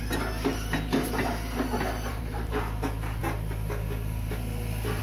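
A Hitachi EX200 long-arm excavator's diesel engine running steadily, with irregular soft clicks and rustles of rubber boots and hands moving in wet mud and grass.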